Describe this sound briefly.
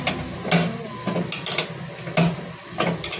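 Hand ratchet wrench clicking in quick runs, with metal clinks, as the side-stand pivot nut of a Honda PCX 150 is unscrewed.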